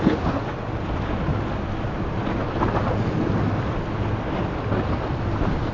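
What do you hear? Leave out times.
Monterey 295 cruiser passing slowly under engine power: a steady low engine hum under a haze of water and wind noise, with a few brief sharper sounds.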